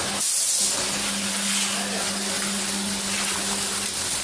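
Vacuum forming machine for plastic seedling cell trays at work. A short hiss of air comes just after the start, a steady hum runs through the middle, and a longer hiss starts near the end.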